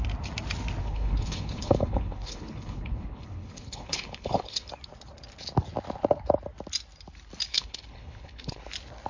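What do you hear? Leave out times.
Scattered sharp clicks and short metallic rattles of rope-access hardware being handled: a Petzl Rescucender rope clamp and carabiners on a rope.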